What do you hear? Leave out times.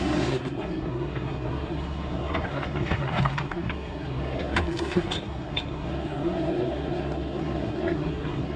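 Cat 308 mini excavator running hard, a steady hydraulic whine over the diesel engine.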